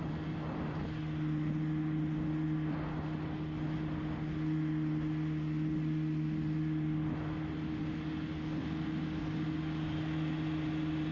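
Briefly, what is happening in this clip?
A 20 hp Evinrude two-stroke outboard runs at steady cruising speed on a small hydroplane, its pitch held even throughout, under a hiss of water and spray rushing along the hull.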